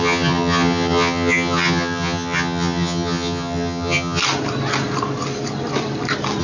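Close-up mouth sounds of chewing crispy fried pork: a scattered run of sharp crunches and clicks, over a steady low hum.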